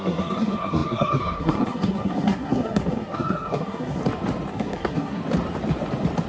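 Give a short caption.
Steam-hauled passenger carriages running along the track, a steady rumble with the frequent clicks of wheels passing over rail joints.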